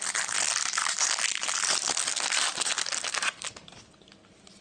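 A 2003 Fleer Genuine Insider trading card pack wrapper being torn open and crinkled by hand: a loud, dense crackling that stops about three and a half seconds in, followed by a few soft clicks as the cards are handled.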